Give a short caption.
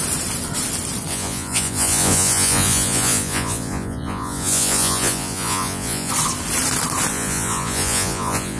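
Clear plastic bag crinkling and rustling in irregular bursts as a cat paws, bites and tugs at it.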